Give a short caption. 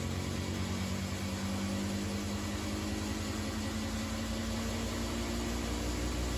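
LG front-load washer with an inverter direct-drive motor spinning at speed, running very loud with a heavy, fast-pulsing low drone. It is the sound of a malfunction: the machine is shaking violently and moving across the floor.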